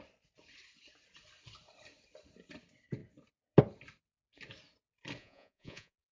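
Oiled, seasoned potato slices being tossed in a bowl: a soft sliding shuffle of the slices against the bowl, then one loud knock a little over halfway through, followed by short tossing strokes about twice a second.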